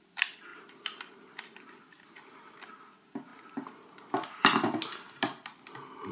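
Scattered small plastic clicks and knocks of a GoPro thumb screw being pushed through the camera mount's fingers and turned. The clicks cluster and get louder about halfway through, with a short rustle of handling near the end.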